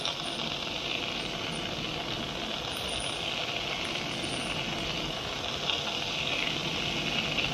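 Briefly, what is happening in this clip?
Pickled mustard greens sizzling in a frying pan over a portable gas burner, a steady hiss.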